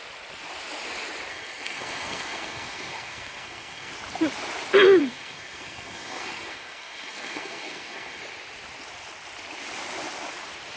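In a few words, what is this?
lake waves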